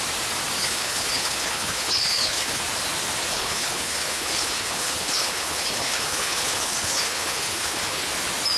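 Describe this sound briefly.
Outdoor woodland ambience.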